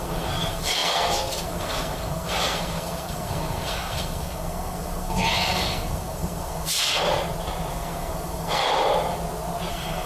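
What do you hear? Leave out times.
A man breathing hard in rhythm with his press-ups, a short forceful exhale with each rep.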